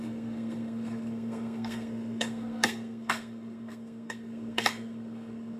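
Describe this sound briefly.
Metal cutlery clinking and scraping against a plate in sharp, irregular strikes, over a steady low hum.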